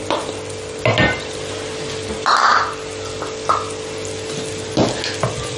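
A wooden spoon knocks and scrapes as chopped garlic is tapped out of a plastic bowl into a pan of melted butter and stirred. There are several sharp taps and a louder scrape about two seconds in, over a steady low hum.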